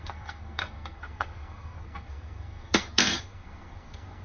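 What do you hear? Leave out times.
Scattered small clicks and knocks of plastic and metal as the sprocket cover of a Stihl MS 271 chainsaw is unfastened and lifted off.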